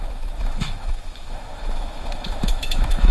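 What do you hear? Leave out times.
Mountain bike riding over a dirt forest trail, heard through a handlebar-mounted camera: a steady rumble of tyres and wind noise, with rattles and clunks as the bike hits bumps.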